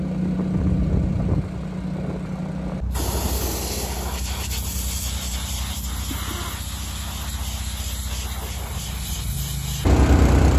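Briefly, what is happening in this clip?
Honda GX small gas engine on a fuel trailer running steadily, driving the transfer pumps that move diesel and DEF into the combine.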